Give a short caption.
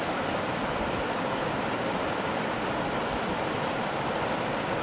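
Creek water bubbling and churning steadily where it boils up from below beside a boulder in a shallow pool, mixed with the rush of the stream.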